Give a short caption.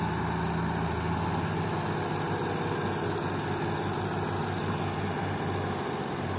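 Diesel engines of a tractor and a combine harvester running steadily under heavy load in a tug-of-war pull, the tractor's engine labouring.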